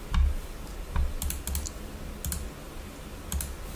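About six scattered, sharp clicks at a computer desk, each with a dull thump, the loudest less than half a second in and two close together near the end; the clicking of a computer mouse and keyboard.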